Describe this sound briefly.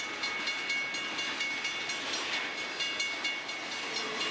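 Southern Pacific intermodal freight train's flatcars, loaded with trailers and containers, rolling past close by, wheels clattering steadily over the rail joints.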